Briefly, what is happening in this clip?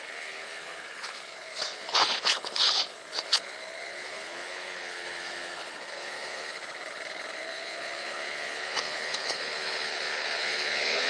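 Piaggio Typhoon scooter engine approaching.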